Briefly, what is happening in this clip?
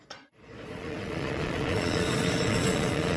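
Metal clanks and knocks as steel wheel-disc blanks are handled at a heavy power press.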